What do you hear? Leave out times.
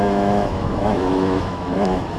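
Two-stroke enduro dirt bike engine under way.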